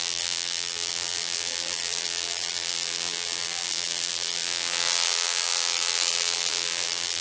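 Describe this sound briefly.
A WD Austerity 2-8-0 steam locomotive standing and hissing steam.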